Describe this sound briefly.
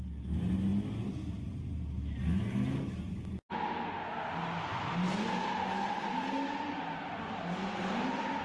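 Drift car engine revving in repeated rising sweeps.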